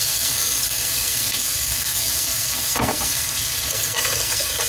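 Pork slices sizzling in a hot frying pan, a steady frying hiss. A light click just before one and a half seconds in and a sharper, louder clack a little over two and a half seconds in.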